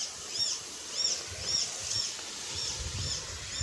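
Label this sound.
bird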